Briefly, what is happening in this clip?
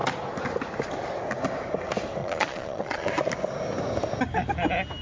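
Skateboard wheels rolling over rough asphalt.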